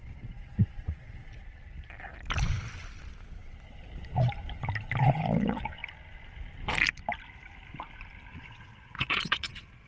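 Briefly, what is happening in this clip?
Water gurgling and rushing as picked up by an underwater camera, with irregular splashy surges and sharp knocks scattered through.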